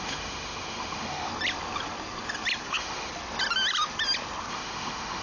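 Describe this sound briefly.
Steady background hiss.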